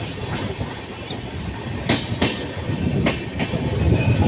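Passenger train rolling slowly into a station, its wheels clacking over rail joints in two quick double clicks about a second apart, over a steady rumble that grows louder toward the end.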